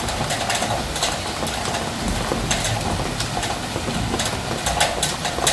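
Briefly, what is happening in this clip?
Heavy rain ticking on a fabric sun awning: many irregular taps of raindrops over a steady hiss of rainfall.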